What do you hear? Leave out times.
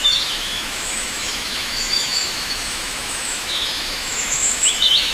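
Birds chirping: many short, high calls and quick trills, several overlapping, over a faint steady background.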